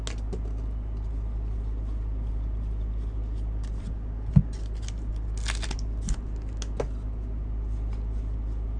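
Baseball trading cards being slid and flipped through by hand, with a few short, crisp swishes and one dull knock about four and a half seconds in, over a steady low hum.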